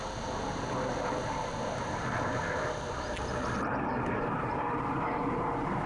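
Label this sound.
helicopter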